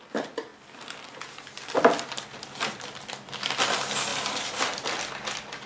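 Clear plastic bag crinkling and rustling as a chess board is slid out of it, with a few sharp crackles, the sharpest about two seconds in.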